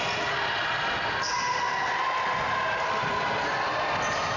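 Basketball being dribbled on a hardwood gym floor, over a steady background of noise in the hall.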